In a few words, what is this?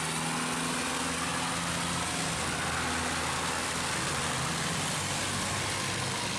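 boat engine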